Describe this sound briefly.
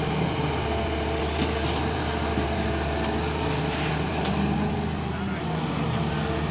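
Diesel engine of a Volvo EW130 wheeled excavator running steadily under working load while it digs soil.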